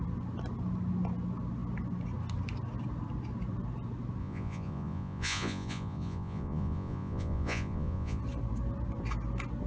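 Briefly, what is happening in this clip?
Unwrapping a Kinder Surprise egg.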